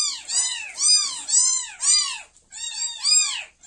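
Orphaned kittens about one week old mewing: a string of high-pitched calls, each rising and falling in pitch, about two a second.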